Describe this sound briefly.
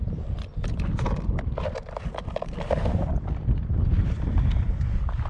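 Strong wind buffeting the microphone in a steady low rumble, with scattered light clicks and knocks as a plastic topwater popper lure is handled and clipped onto a metal snap.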